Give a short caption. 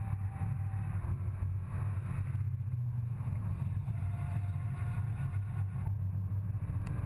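Car engine and road noise heard from inside the cabin at track speed: a steady low drone with only small changes in the engine note.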